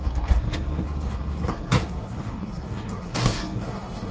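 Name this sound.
train door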